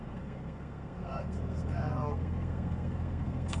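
Dump truck's diesel engine heard from inside the cab, a low steady drone that grows louder about a second in as the truck is put in drive and pulls away. A short, sharp hiss comes near the end.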